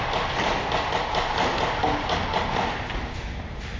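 A rapid, irregular series of sharp taps and knocks that fades toward the end.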